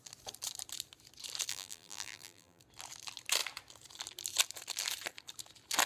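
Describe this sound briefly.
Wrapper of a Topps Finest baseball card pack crinkling as it is torn open and crumpled in the hands.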